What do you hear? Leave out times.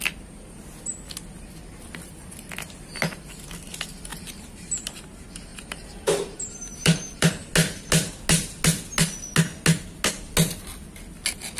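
Hammer striking a steel chisel held against a drum brake shoe. The sharp metallic blows come singly and in short runs.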